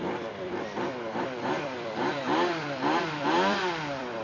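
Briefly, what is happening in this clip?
Radio-controlled motorcycle's motor whining as it drives.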